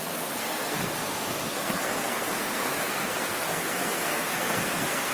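Steady rushing noise of heavy monsoon rain and fast-flowing floodwater.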